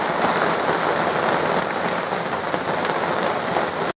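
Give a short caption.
Steady rain falling.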